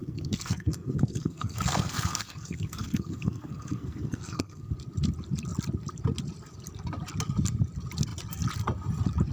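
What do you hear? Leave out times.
Water sloshing and splashing, loud, irregular and continuous, with many small splashes throughout.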